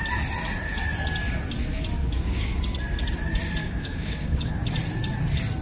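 Distant roosters crowing twice, one long held call at the start and another about three seconds in, over a steady high insect buzz.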